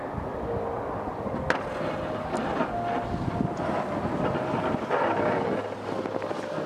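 Ford F-250 pickup with a Boss DXT plow driving through snow toward the microphone, with wind buffeting the microphone.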